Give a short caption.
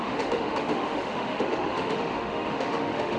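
Railway sounds at a station platform: a steady electrical hum from a standing train.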